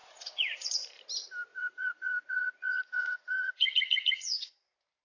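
A songbird singing: a few quick chirps and downward-sliding whistles, then a run of about eight even notes at about four a second, then a fast trill, cut off suddenly about four and a half seconds in.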